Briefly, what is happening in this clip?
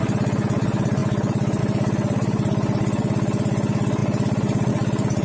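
Engine of a motorized outrigger boat (bangka) running steadily at a constant speed while under way.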